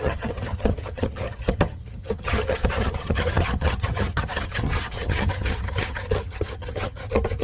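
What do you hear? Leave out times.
Continuous scratchy scraping and rubbing of dry clay being worked by hand.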